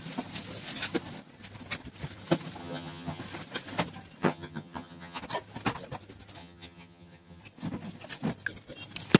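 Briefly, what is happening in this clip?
Fine-tip felt marker being worked on paper: a steady run of small, irregular scratches and taps as the tip is stroked and dabbed across the drawing.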